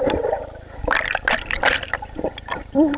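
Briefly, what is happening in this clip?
Pool water splashing and gurgling around a camera dunked at the surface.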